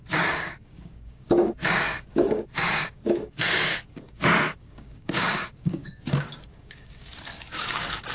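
A knife cutting raw potatoes on a wooden chopping board, about ten short separate cuts, then, about two-thirds of the way through, a steady stream of liquid poured into a pot of potato pieces.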